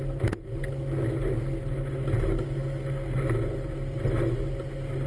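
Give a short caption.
Motorboat engine running steadily at speed, with water rushing and spraying along the hull.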